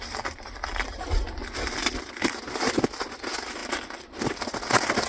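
Plastic wrapping crinkling and rustling in irregular crackles as a foam RV vent insulator is handled and unwrapped.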